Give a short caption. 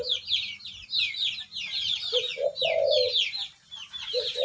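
Caged dove cooing.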